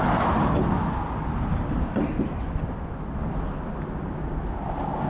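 Steady rumble of road traffic, with one sharp knock about two seconds in.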